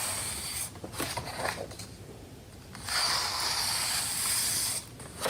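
Picture-book page being turned with a pencil page turner tipped with hot glue: faint paper sliding and rustling in two stretches, with a few light taps between and a sharper tap near the end.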